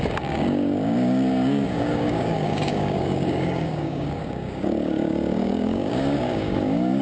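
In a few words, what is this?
dirt bike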